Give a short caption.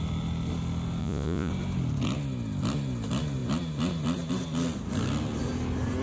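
Several dirt bike engines at full throttle in a drag race. The engine pitch climbs, drops and climbs again as the riders shift up through the gears.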